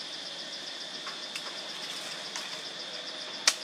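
Steady insect chorus: a constant high buzz with a fast, evenly pulsing chirp above it. A single sharp click sounds near the end.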